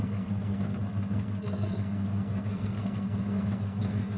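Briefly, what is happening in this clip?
Metal lathe running under power, its motor giving a steady low hum as the steel shaft turns in the chuck.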